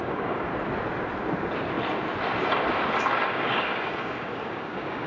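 Steady rolling rumble of smokestacks collapsing in a demolition implosion, the drawn-out noise after the explosive charges fire, with a few faint cracks about one and a half to two and a half seconds in.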